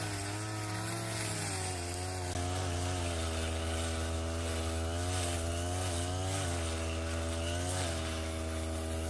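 Brush cutter's small engine running steadily as its blade cuts through tall grass and weeds, its pitch dipping and recovering again and again as the blade bites into growth.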